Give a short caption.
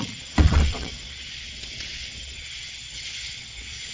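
Footsteps on a wooden deck.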